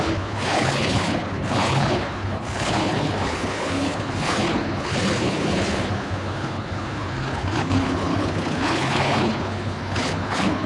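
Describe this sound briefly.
Grave Digger monster truck's supercharged V8 revving hard, its pitch and loudness rising and falling in repeated surges as it is throttled through jumps and wheelies.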